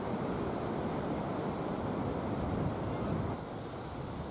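Wind buffeting the camera microphone: a steady rumbling hiss that drops a little in level about three-quarters of the way through.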